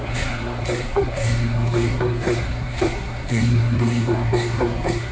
Buddhist Temple, Luzhou - Traditional temple Festival
The crowd, Standing in the square in front of the temple, Traditional temple Festival, Binaural recordings, Sony PCM D50 + Soundman OKM II
New Taipei City, Taiwan